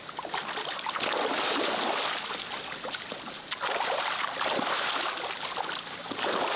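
Shallow muddy water splashing and sloshing in repeated surges, with sharp splashes, as a dip net is swept through it and lifted with carp caught in it.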